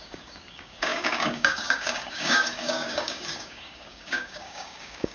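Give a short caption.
Hovawart puppies eating from steel bowls.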